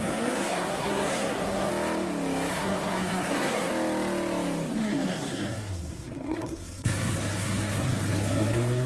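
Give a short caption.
Drag-racing engines: a 1958 Dodge pickup and another car rev at the starting line.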